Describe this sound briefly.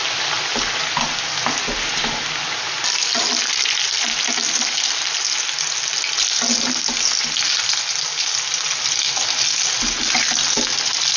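Potato-crusted cheese hot dogs deep-frying in hot oil in a pan.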